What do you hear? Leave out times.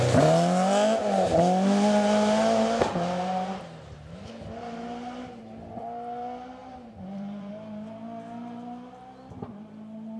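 Rally car engine coming up at full throttle.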